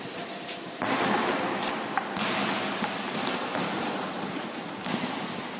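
Table tennis rally: a ping-pong ball clicking off the paddles and the table a few times, over steady background noise.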